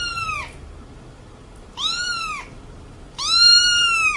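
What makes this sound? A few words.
cat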